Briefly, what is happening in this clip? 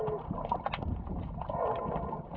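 Muffled sea water heard through an underwater camera.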